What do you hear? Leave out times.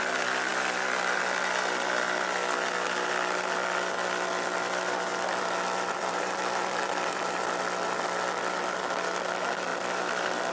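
Fox V4 ultralight aircraft engine running on the runway.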